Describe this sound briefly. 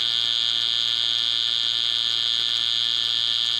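HVAC-style electric rotary-vane vacuum pump running steadily with an even, high-pitched hum as it evacuates a sealed pressure-canner vacuum chamber.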